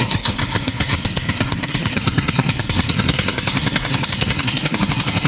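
Tractor diesel engine running with a rapid, even chug.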